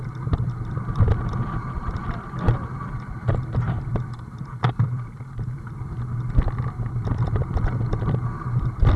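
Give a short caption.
Knocks, jolts and rattles from riding fast over a rough dirt forest trail, picked up by a mounted action camera, over a steady low hum.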